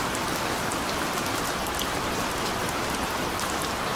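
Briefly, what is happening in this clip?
Steady rain falling, an even hiss with scattered sharp drop ticks.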